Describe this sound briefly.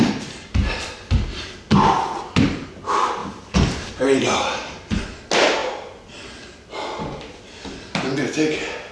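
A man breathing hard in rhythmic, voiced gasps and grunts during a bodyweight exercise, with thuds of hands and feet landing on a wooden floor.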